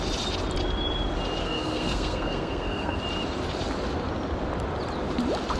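Steady rush of river current flowing past. A faint thin high tone runs for a couple of seconds from about half a second in, and a few light clicks and knocks come near the end.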